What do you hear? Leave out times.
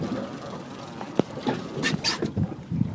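Water lapping and sloshing against the side of a small boat, swelling and fading irregularly, with scattered knocks and clicks.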